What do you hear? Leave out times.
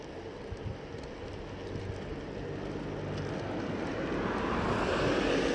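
Wind buffeting a handlebar-mounted camera's microphone on a moving bicycle, with steady road noise and a few low thumps.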